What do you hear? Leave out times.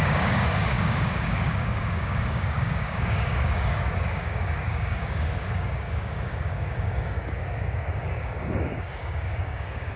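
Boeing C-17A Globemaster III's four Pratt & Whitney F117 turbofans at takeoff power: whines rising in pitch over a loud roar during the takeoff roll.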